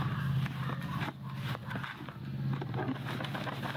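Soil mix of garden soil, rice hull and sand being stirred with a small trowel in a plastic basin: irregular gritty scraping and rustling. Under it a steady low motor hum, louder than the mixing.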